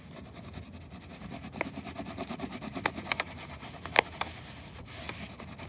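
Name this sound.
crayon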